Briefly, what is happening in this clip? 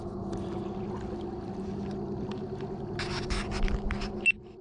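Baitcasting reel being cranked to retrieve a hooked fish, its gears giving a steady whir.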